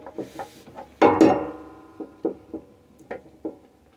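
Metal hand tools clinking and knocking against the broken-off muffler thread stuck in a lawnmower engine's exhaust port, with one loud ringing metallic clang a little over a second in.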